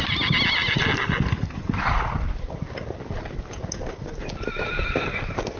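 Ridden horses walking on a packed-snow road, their hooves thudding softly, while a horse whinnies with a trilling call in the first second and again near the end.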